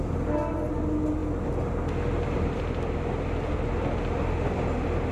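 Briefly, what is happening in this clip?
Diesel railcar running along the line, heard from inside the carriage: a steady low engine drone with constant hum tones over the rumble of the wheels.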